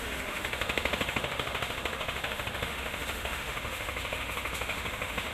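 Diesel engine of a klotok, a small wooden motorboat, running with a rapid, even knocking beat.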